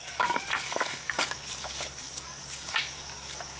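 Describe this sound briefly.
A wooden stake being sharpened with repeated chopping strokes against a log.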